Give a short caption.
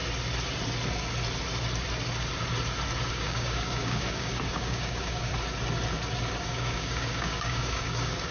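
Seasoned chicken pieces frying in hot olive oil in a nonstick pan on high heat: a steady sizzle, the pan hot enough to brown the meat rather than stew it. A few sharp clicks of metal tongs against the pan break in now and then.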